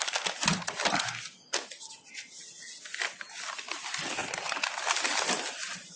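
Notebook paper rustling and crinkling as pages are handled and turned, in irregular crisp bursts.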